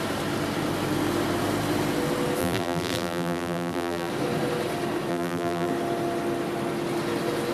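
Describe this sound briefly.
Inside a Scania Omnideka double-decker bus: steady engine hum with a few sharp clicks and rattles from the body and fittings.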